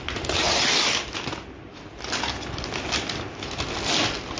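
Brown kraft-paper courier mailer being torn open and crinkled by hand. There is a louder stretch of ripping paper about half a second in and another sharp rustle near the end.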